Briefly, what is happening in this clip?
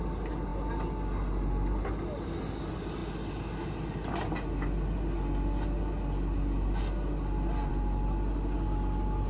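JCB 3DX backhoe loader's diesel engine running steadily under working load.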